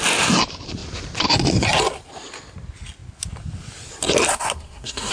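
Irregular bursts of rustling and crunching, about four in all, as clothing and hands rub against a body-worn camera's microphone while its wearer moves on snowy rock.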